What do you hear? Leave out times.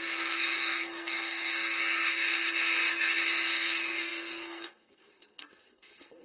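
Scroll saw running and cutting a circle in 1/4-inch birch plywood with a fine #5 blade: a steady motor hum with a hiss of the blade in the wood.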